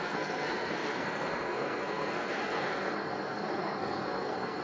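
Bernz-O-Matic JT539T swirl-flame propane torch burning steadily into a small melting furnace: a loud, even rushing noise, a little duller in the last couple of seconds.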